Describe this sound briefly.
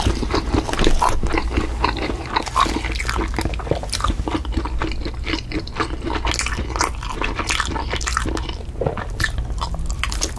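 Close-miked eating of thin-crust pizza: crunching bites and continuous chewing, a dense run of small crisp crackles.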